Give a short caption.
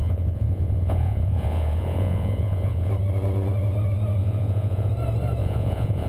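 BMW E90 Super2000 race car's four-cylinder engine heard from inside the cabin, running at low revs as the car rolls slowly, with a few brief rises and falls in revs.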